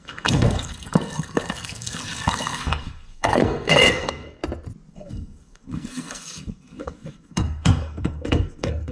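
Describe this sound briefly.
Metal camping cookware from a Trangia cook set clinking and knocking as it is handled, with one short ringing clink and a stretch that sounds like water being poured.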